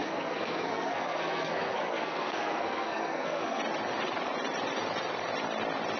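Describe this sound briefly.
Helicopter running close by: its turbine engine and rotor make a steady, loud din.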